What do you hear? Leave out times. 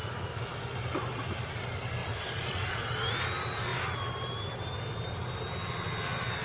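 Indoor RC model airplane's motor and propeller whining overhead.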